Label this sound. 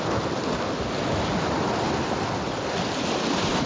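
ocean waves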